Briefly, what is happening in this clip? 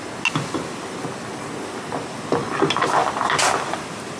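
Kitchen clatter: a few light knocks.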